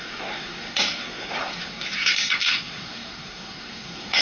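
Taurus PT92 spring airsoft pistol firing: two sharp shots, one about a second in and one near the end. Between them comes a quick run of plastic clacks as the slide is racked to cock the spring for the next shot.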